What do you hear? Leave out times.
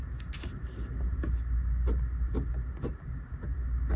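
Fountain pen's Schmidt nib scratching across paper in a faint series of short, irregular strokes. The nib is scratchy enough that it seems to tear the paper fibres.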